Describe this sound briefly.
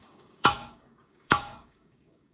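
Mallet tapping a sealed ball bearing into the cast iron bearing housing of a washing machine's drum spider: about seven sharp, light knocks at uneven intervals, each with a brief metallic ring, as the interference-fit bearing is driven toward its seat.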